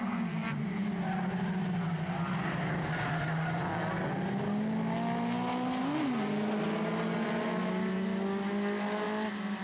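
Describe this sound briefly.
Several jokkis race cars' engines running hard at high revs as a pack goes by, their pitches rising and falling through gear changes.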